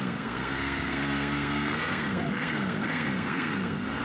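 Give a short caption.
Motocross bike engine being revved repeatedly, its pitch rising and falling in quick sweeps as the throttle is blipped over and over.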